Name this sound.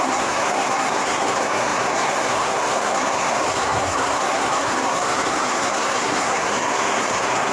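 floodwater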